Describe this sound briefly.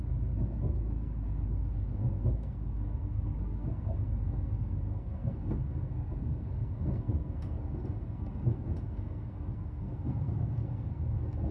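Cabin sound of an SNCF B 82500 bi-mode AGC railcar running at speed: a steady low drone with a constant hum and scattered clicks of the wheels over the track.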